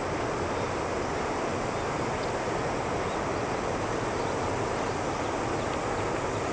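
Distant steady roar of the H3 rocket's LE-9 hydrogen-oxygen main engine firing on the test stand, carried over several kilometres as an even rushing noise with no breaks.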